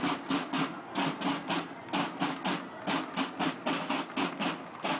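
Marching band drums, snare and bass drum, beating a steady marching cadence of about three to four strokes a second.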